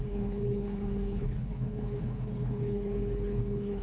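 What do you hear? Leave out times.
Excavator diesel engine and hydraulics working under load, heard from inside the cab as a loud, steady drone while the bucket scrapes and scoops soil at the corner of the pit.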